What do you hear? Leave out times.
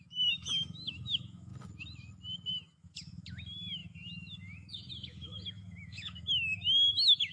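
Oriental magpie-robin (kacer) singing.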